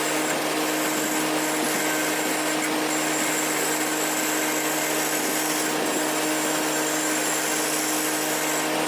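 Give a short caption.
Wood lathe running steadily while a turning gouge cuts a spinning oak blank: a constant motor hum under the rough, continuous rasp of the tool peeling off shavings.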